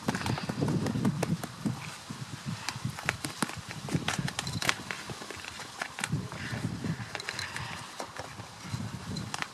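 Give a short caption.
Hands handling white peat: scooping it from a metal tray and crumbling and pressing it into a plant pot. Scattered clicks and crackles run throughout.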